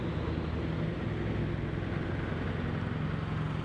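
Scania tanker truck's engine running steadily at low revs, a constant low rumble.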